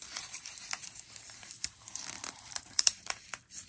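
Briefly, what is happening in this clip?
Packaging of a sticker subscription kit being unwrapped and handled: paper or plastic tearing and crinkling in irregular rustles and light clicks.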